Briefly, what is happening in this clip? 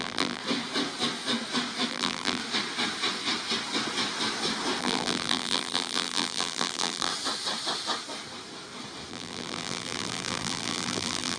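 The three-cylinder exhaust of A1 Pacific 60163 Tornado beats rapidly and regularly as the engine works its train past.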